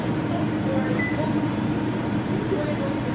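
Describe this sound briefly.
Steady low hum and rush of commercial kitchen equipment running while a gas fryer heats its oil, with faint voices in the background.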